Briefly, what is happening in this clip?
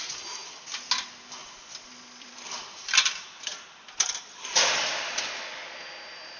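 Pneumatic part-handling mechanism of an automatic cold-forging hydraulic press line working: irregular sharp metallic clicks and knocks.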